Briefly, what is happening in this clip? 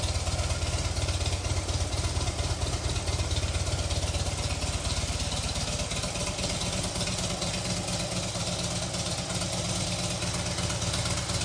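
Harley-Davidson FXDF Fat Bob's 1584 cc V-twin engine idling steadily through aftermarket Screaming Eagle exhausts, a loud, low rumble.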